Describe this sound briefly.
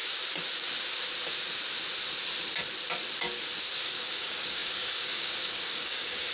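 Vegetables sizzling steadily in a large plough-disc pan over a gas fire, with scattered clicks and scrapes of a utensil stirring and scraping the bottom of the pan.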